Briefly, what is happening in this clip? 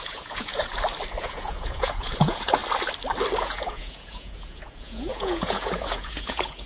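Hooked trout thrashing at the water's surface, making a run of short, irregular splashes as it is drawn in toward the bank.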